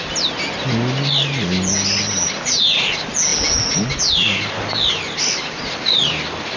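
Yellow-legged gull chicks giving thin, high-pitched peeping calls, each a quick downward slide, repeated in a loose series of about a dozen.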